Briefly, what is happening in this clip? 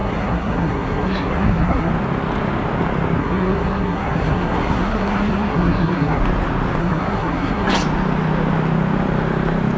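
Steady urban background noise with a low hum and a distant vehicle rumble.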